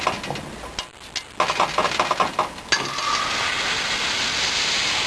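Pliers crack open the sealed end of a CRT picture tube's glass neck in a run of sharp clicks. About three seconds in, air starts hissing steadily into the evacuated tube for over two seconds, with a thin whistle at first, as the vacuum is let out.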